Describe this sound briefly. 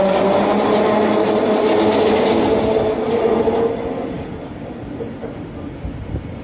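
Detroit People Mover train pulling out of the station, its linear induction motor whining and rising in pitch as it accelerates.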